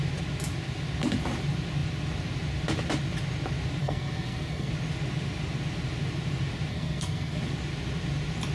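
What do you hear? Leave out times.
Scattered light clicks and knocks of small screws and a hard plastic box and parts being handled as screws are driven by hand into 3D-printed stands. A steady low machine hum sits underneath.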